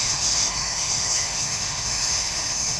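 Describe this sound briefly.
Steam locomotive working a train.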